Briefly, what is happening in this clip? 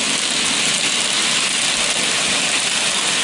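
N-gauge model trains, a freight train and a 165 series EMU, running past on the layout track.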